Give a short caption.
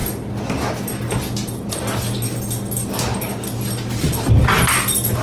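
Golden retriever spinning after its own tail on a tile floor: its claws click and scrabble on the tiles.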